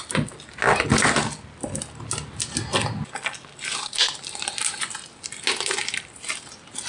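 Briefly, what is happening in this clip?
Hands squeezing and stretching slime mixed with pieces of hardened candle wax, giving irregular crunching and crackling.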